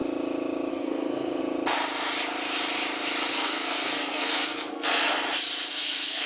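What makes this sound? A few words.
airbrush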